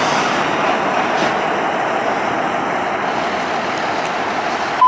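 Steady street and wind noise, then about five seconds in a loud, steady single-pitch beep starts: the alert tone of the fire dispatch radio, which comes just before a dispatch announcement.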